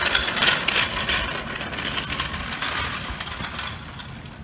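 Hard wheels of a homemade cart rattling and clattering as it rolls over an asphalt driveway, fading as it moves away.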